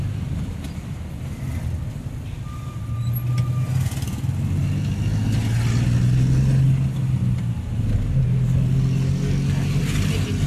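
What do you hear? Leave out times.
Vehicle engine running steadily as heard from inside the cabin while driving.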